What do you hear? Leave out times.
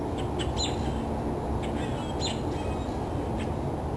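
Morning chorus of wild songbirds: many short chirps and calls.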